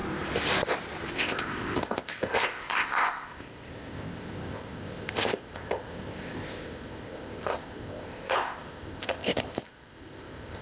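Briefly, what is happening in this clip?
Irregular sharp taps and clicks with rubbing and scraping from hands working on a white face mask.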